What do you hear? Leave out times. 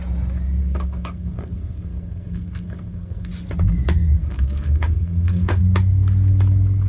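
Screwdriver turning the screws in a Schutt F7 football helmet shell: irregular small clicks and scrapes as the tip works in the screw heads, with the wrong type of screwdriver for these screws.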